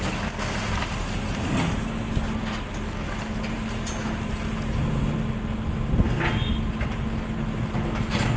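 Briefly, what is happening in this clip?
Hyundai backhoe loader's diesel engine running while its bucket breaks up concrete walls, with scattered knocks and crunches of concrete and debris.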